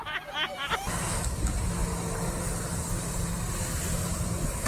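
Short high shrieks, then a steady engine drone with a rushing water hiss from the jet ski that drives a flyboard's water jets.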